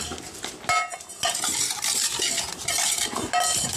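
A stainless steel dog bowl knocking and scraping on a tile floor. It rings briefly with each knock, once about a second in and again near the end.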